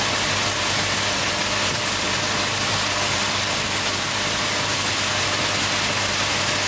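Steady, even hiss with a low hum underneath and a faint high whine; no distinct machine strokes or clicks.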